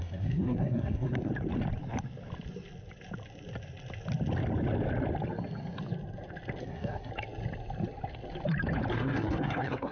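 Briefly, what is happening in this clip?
Scuba regulator exhaust bubbles from a diver breathing underwater.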